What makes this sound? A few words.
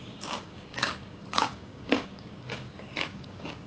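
chewing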